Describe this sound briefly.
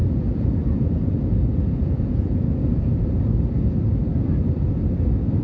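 Steady low rumble of an Airbus A320 jet airliner's engines and airflow, even in level, with a faint steady hum above it.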